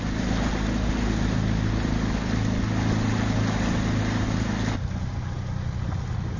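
Small outboard motor of an inflatable dinghy running steadily under way, under a loud rush of wind and water. About five seconds in the rushing drops away abruptly while the motor's hum carries on.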